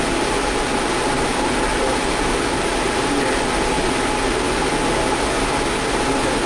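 Steady, even background hiss with a faint steady tone running through it and no distinct events.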